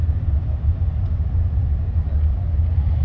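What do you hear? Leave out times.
Steady low rumble of drag cars running in the background at a dragstrip, with faint distant voices over it.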